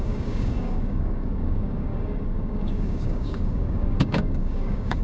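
Steady low rumble of a car heard from inside the cabin, with a few sharp clicks about three and a half and four and a half seconds in.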